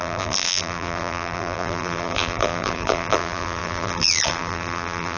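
Green-winged macaw making short close-up sounds: a loud breathy huff just before half a second in, a few soft clicks, a quick falling squeak around the middle, and a short raspy squawk near the end.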